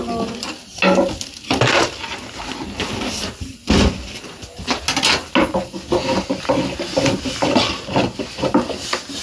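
Thin wooden rolling pins knocking and rolling on low round wooden boards as flatbread dough is rolled out: a run of quick wooden clicks and taps, with sharp knocks about one and a half and three and a half seconds in.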